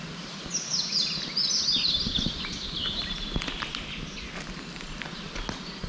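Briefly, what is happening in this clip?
Songbird singing in forest.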